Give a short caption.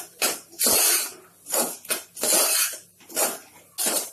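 Metal spoon scraping and stirring broken wheat around the bottom of a pressure cooker as it is roasted in oil and ghee.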